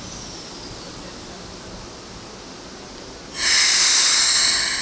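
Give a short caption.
Keikyu 1000-series eight-car electric train departing a station platform.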